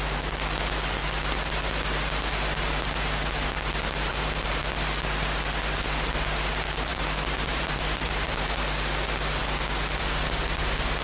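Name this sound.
electrical noise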